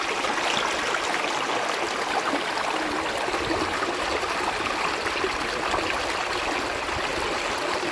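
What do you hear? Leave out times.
Stream water running over rock, a steady rushing.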